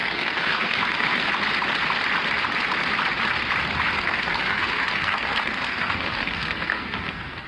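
A dense, steady rushing hiss like heavy rain, starting suddenly just after the start and easing a little near the end.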